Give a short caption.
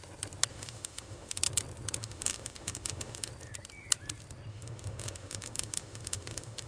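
Wood campfire crackling, with frequent sharp pops and snaps over a steady low rumble of the flames. Birds are faintly audible behind it.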